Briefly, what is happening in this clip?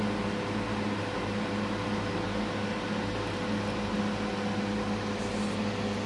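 Steady electrical hum of running aquarium equipment, a low even drone over a soft hiss.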